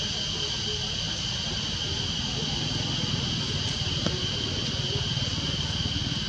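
Steady insect chorus, a constant high ringing of several even tones, over a low rumble, with one faint click about four seconds in.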